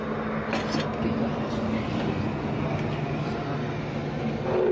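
A steady low machine hum, with a sharp knock about three-quarters of a second in and a brief louder sound near the end.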